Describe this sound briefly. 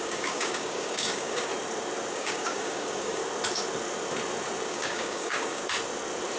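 Keys pressed one at a time on a Commodore Plus/4 keyboard, giving a scattered, uneven run of short clicks as a load command is typed.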